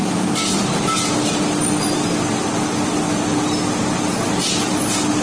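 Steady background hum with traffic-like noise, broken by a few short hisses near the start and again near the end.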